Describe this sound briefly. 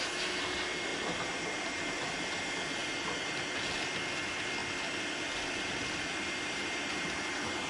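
Shop vacuum running steadily with a thin high whine, its hose sucking dust and leftover pellets out of a pellet grill's hopper. A few sharp ticks come through the hose.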